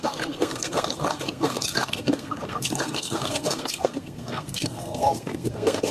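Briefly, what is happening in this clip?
Close-miked mouth sounds of eating peanut sauce: a dense, unbroken run of small smacks and clicks.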